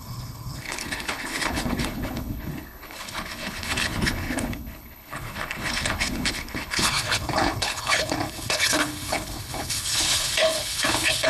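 Crumbled hot Italian sausage sizzling in a cast-iron skillet while a metal spoon stirs it and clacks and scrapes against the pan. The sizzle and clacks build up in the second half.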